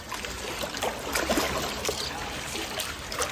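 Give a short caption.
Swimming pool water sloshing and lapping against the pool's edges in small irregular splashes, set moving by an earthquake.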